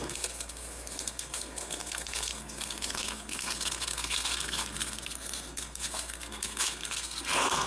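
Aluminium foil crinkling and crackling as it is unwrapped by hand from a baked potato: a run of quick, irregular crackles, with a louder crumple near the end.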